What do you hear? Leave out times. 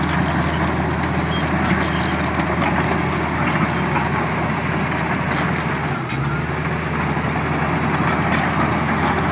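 Komatsu D85E-SS crawler bulldozer's six-cylinder diesel engine running steadily under load as the dozer pushes soil with its blade.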